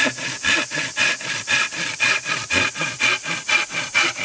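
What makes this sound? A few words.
hand saw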